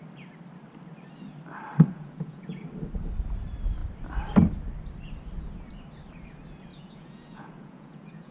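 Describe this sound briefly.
Outdoor ambience with small birds chirping again and again over a steady low hum.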